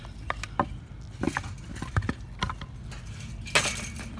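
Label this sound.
handling noise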